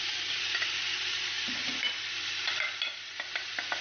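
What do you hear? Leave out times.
Sliced onions dropping into hot melted butter in a stainless-steel pot and starting to sizzle, a steady frying hiss.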